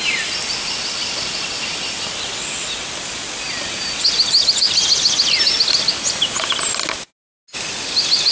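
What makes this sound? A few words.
songbird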